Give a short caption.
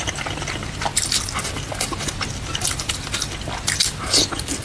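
Close-miked eating sounds with many small wet clicks.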